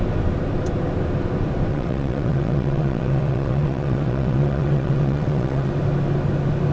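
Pilatus PC-12 NGX's single turboprop engine and propeller at takeoff power, a steady drone with a low hum, heard from inside the aircraft as it rotates and lifts off.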